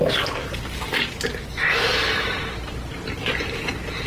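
Close-miked eating sounds of cheesy deep-dish pizza: wet chewing, squishing and mouth clicks, with a loud breath about two seconds in.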